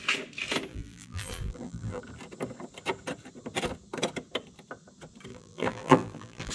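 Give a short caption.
Small metal bolt hardware clinking, rattling and scraping against a car's steel frame rail as it is fished into place with a wire for a tow-hitch mounting, with many quick irregular clicks.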